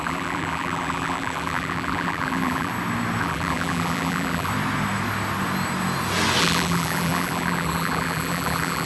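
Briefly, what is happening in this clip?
Quadcopter's electric motors and propellers buzzing in flight, the pitch drifting up and down as the motor speeds keep changing, over a steady rush of noise.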